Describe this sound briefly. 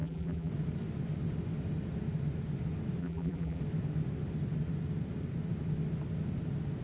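Steady cabin noise inside a Boeing 787-9 in flight: the even rumble of airflow and its Rolls-Royce Trent 1000 engines, with a faint steady hum.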